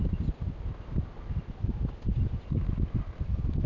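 Irregular low rumbling and bumps on the microphone, the buffeting of wind and handling as the camera is moved around.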